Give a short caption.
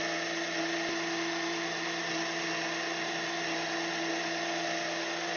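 Homemade 12-volt electric oil extractor pump running with a steady, drill-like whine, primed and drawing warm 10W-40 motor oil through its tubing.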